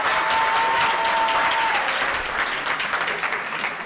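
Audience applauding, a dense patter of many hands clapping that thins out toward the end. A steady tone is held over it for the first two seconds or so.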